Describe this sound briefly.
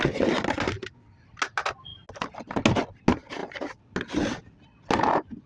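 Makeup compacts and small cosmetic cases being picked up out of a drawer and knocked against each other: a run of sharp clicks and knocks.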